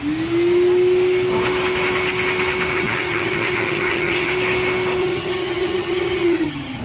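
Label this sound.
hair dryer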